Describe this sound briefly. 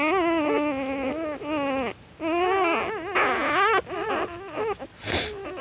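Newborn puppies crying and whining: long wavering cries, one after another.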